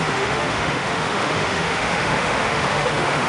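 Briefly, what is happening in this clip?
Miniature railway train on a raised track, its steel wheels running along the rails in a steady rolling rumble.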